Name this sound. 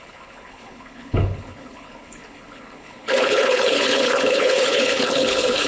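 hose water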